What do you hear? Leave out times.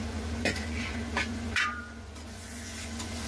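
Metal spatula stirring and scraping masala in an iron kadai.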